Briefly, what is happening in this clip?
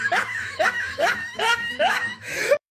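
Laughter.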